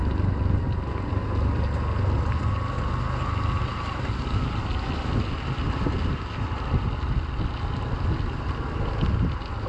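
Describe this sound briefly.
Motorcycle engine running steadily while ridden, heavily masked by wind buffeting the microphone.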